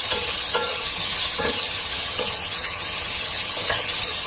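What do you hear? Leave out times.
Mushrooms and meat frying in an enamelled cast-iron pan with a steady sizzle. A wooden spoon stirs and scrapes through them.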